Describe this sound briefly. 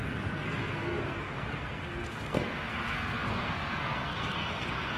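Boeing 737 airliner's jet engines during approach, touchdown and landing roll.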